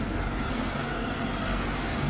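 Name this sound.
robot vacuum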